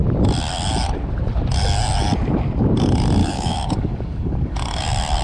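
Accurate Valiant 600NN conventional jigging reel buzzing in four short bursts about a second apart, under the load of a large fish on the line, over wind and sea noise.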